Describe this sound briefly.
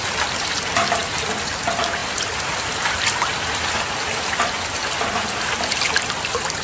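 Steady soft rain falling, with many separate drops ticking close by and water trickling.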